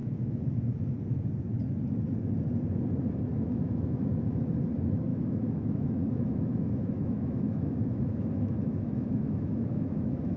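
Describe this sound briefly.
Airbus A320 taking off and climbing, heard from inside the cabin: the jet engines at takeoff thrust give a loud, steady, low rumble.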